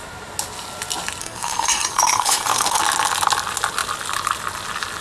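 Hot water poured from an electric kettle into a ceramic cup onto instant coffee granules and a metal spoon. The pour starts about one and a half seconds in, loudest soon after, then eases off.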